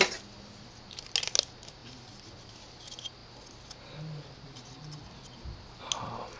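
Plastic Lego pieces handled on the model: a sharp click just after the start, a quick pair of clicks about a second in, and another click near the end.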